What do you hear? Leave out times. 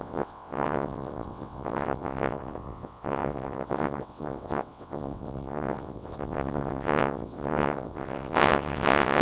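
Wind buffeting the microphone of a camera on a moving bicycle.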